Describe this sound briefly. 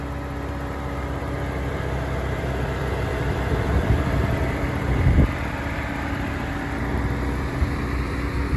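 Kia Stinger GT2's 3.3-litre twin-turbo V6 with Injen intakes and a Borla cat-back exhaust being revved.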